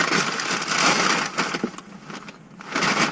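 Shopping bag and white paper wrapping crinkling and rustling as a candle jar is pulled out. The rustling eases off about one and a half seconds in, with one short burst near the end.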